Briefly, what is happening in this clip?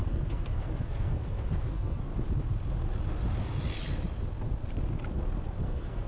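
Wind buffeting the microphone of a camera carried on a moving bicycle: a steady low rumble with no breaks.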